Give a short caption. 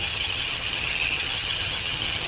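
Steady outdoor background noise: a low rumble under an even high hiss.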